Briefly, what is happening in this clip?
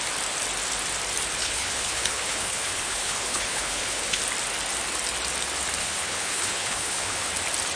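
Heavy rain falling steadily in a forest: a dense, even hiss dotted with many small ticks of individual drops.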